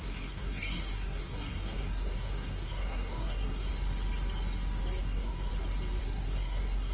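Steady low rumble of idling heavy diesel engines, with faint voices.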